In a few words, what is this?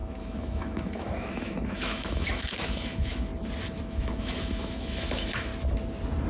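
board game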